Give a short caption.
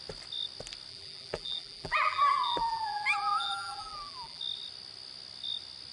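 A dog whining and howling in drawn-out calls that fall in pitch.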